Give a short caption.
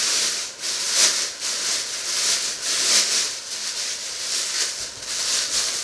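Hot pan on a stove sizzling.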